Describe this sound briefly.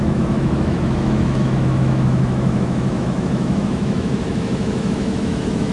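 Motor vehicle engine running steadily at low speed with road noise, a low hum that shifts a little in pitch as it keeps pace behind climbing road cyclists.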